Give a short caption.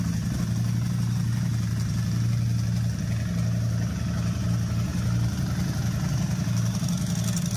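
Ducati Streetfighter V4 SP's V4 engine idling steadily with its STM dry clutch fitted, the dry clutch rattling over the idle exhaust note.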